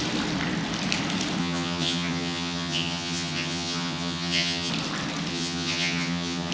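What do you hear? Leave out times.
River water running steadily close by, with many small splashes and drips.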